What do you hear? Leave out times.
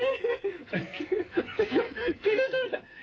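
Men laughing hard in repeated bursts of chuckling and snickering, with a few words mixed in.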